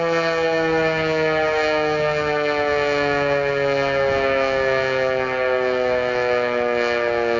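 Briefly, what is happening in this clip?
American Signal T-121 outdoor warning siren winding down, its loud tone falling slowly and steadily in pitch.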